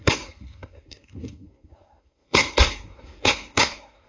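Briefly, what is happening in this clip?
Pistol-caliber carbine firing ten shots.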